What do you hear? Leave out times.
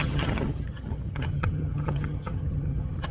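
Jeep Wrangler driving over a rough off-road track: the engine runs under changing load, with frequent knocks and rattles.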